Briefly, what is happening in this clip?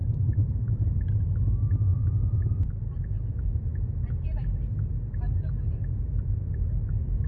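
Car cabin road noise while driving at speed: a loud, steady low rumble from tyres and engine, with faint regular ticking above it.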